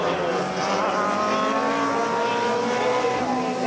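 Race car engines going past on the circuit. The pitch drops as one car passes near the start, then a long engine note rises and holds as another car accelerates away.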